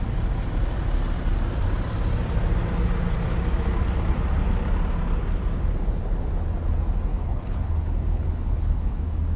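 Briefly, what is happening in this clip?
Fire engine driving slowly past.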